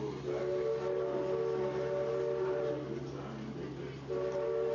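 Steam whistle of the Mark Twain sternwheel riverboat sounding a chord of several steady tones. One long blast lasts about two and a half seconds, then a second blast starts near the end and cuts off abruptly. A steady low hum runs underneath.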